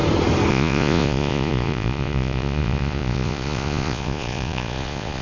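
Street traffic: a motor vehicle engine running close by, loudest at first and fading away as it passes.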